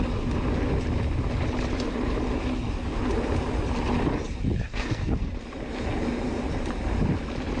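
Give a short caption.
Wind rushing over the microphone and a downhill mountain bike's tyres rolling over a rocky dirt trail, with knocks and rattles from the bike.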